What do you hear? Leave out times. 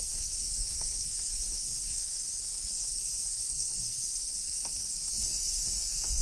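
A steady, high-pitched chorus of summer cicadas in the surrounding woods.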